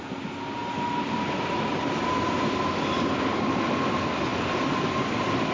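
Berlin U-Bahn train running past below, its rumble swelling to a peak about halfway through and fading as it passes, with a steady high whine throughout.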